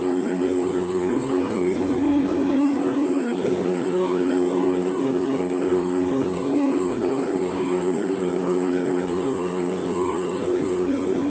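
Cabin drone of a Dash 8-Q400's Pratt & Whitney PW150A turboprops and six-blade propellers in cruise: a steady hum of several even tones over a constant rush of air, with a faint high whine above.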